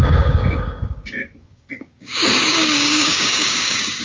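A man breathing forcefully as part of a deep-breathing exercise meant to make him lightheaded: a heavy breath about a second and a half long, then after a pause a steady hiss of breath for about two seconds.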